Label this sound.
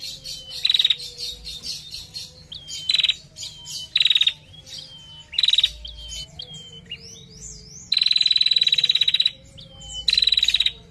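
prinia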